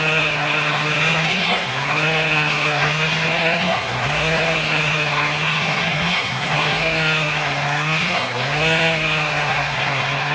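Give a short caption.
Homemade engine-driven circular saw running and cutting through a log.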